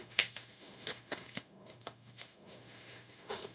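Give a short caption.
Plastic cups and paint supplies being handled and moved about on a cluttered table: scattered clicks, knocks and plastic rustles and crinkles.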